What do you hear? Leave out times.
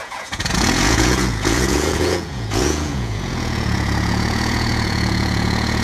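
Dodge Ram pickup's Cummins diesel cold-starting.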